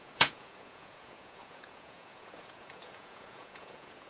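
A single sharp click about half a second in as the open-air reed switch, welded shut by its own sparking, is poked free with a finger; otherwise only quiet room tone.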